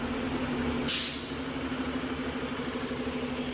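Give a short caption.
Transit bus interior: the Cummins ISL straight-six diesel of a 2007 New Flyer D35LFR runs steadily with a constant whine.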